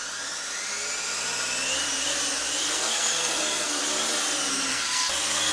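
Arrma Kraton EXB monster truck on 8S, wheels spinning freely off the ground: its Spektrum Firma 1250kv brushless motor and drivetrain wind up into a high whine over the first couple of seconds, then hold at high speed, with a steady rushing noise under the whine.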